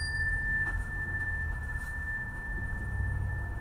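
A struck metal chime rings with one steady high tone throughout; a fresh strike right at the start adds higher overtones that die away within a second.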